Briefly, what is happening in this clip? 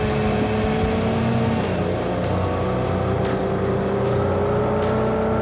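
Sport motorcycle engine pulling under acceleration.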